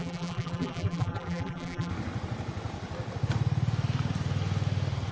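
An engine running steadily at low revs, with a low pulsing hum that gets louder about three and a half seconds in, over a faint background hiss.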